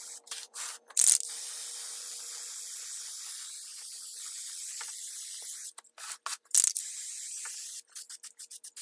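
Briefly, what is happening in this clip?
Aerosol can of Plasti Dip rubber coating spraying in long steady hisses, broken a few times by short gaps with sharp loud bursts.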